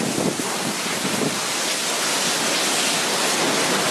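Typhoon wind and heavy rain making a loud, steady rush that swells and eases with the gusts, with wind buffeting the microphone.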